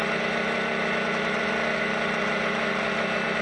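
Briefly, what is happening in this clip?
DJI Phantom quadcopter's four electric motors and propellers whirring steadily in flight, heard close up through the GoPro mounted beneath it; the pitch shifts slightly now and then as the motor speeds change.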